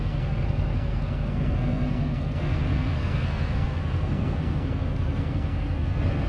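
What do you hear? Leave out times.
A 2006 single-cab LBZ Duramax 6.6-litre V8 turbo-diesel pickup, straight-piped through a 5-inch exhaust, idling steadily with a deep, even exhaust note.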